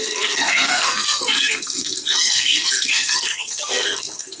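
Pork chop pieces frying in hot oil in a pan, a faint steady sizzle, as they are turned with tongs.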